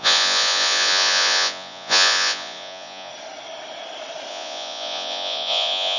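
Steam blowing out of a steam boiler's try cocks as they are opened to check the water level: a loud hiss of about a second and a half, then a short second blast. A softer steady hiss follows and slowly grows louder, stepping up near the end.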